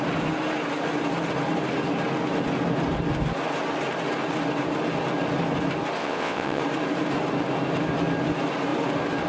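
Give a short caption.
Marvel 8-MK-1 Series 8 Mark vertical band saw running steadily under power: a constant machine hum from the motor and blade drive, with the blade moving around its wheels.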